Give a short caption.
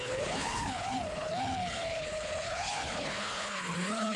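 FPV quadcopter's motors and propellers whining, heard through its onboard camera.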